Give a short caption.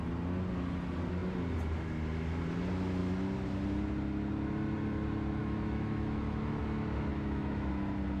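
Can-Am Maverick X3 side-by-side's three-cylinder engine running under changing throttle, its revs rising and falling.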